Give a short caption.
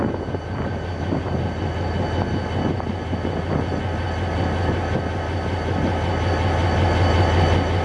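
Diesel locomotives, an EMD GT22 and a Materfer MTF3300, running with a steady low drone and a whine as the train pulls slowly away.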